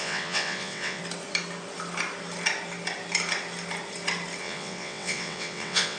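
A spoon stirring a powdered drink mix in a glass, clinking against the sides about two or three times a second. A steady low hum pulses underneath.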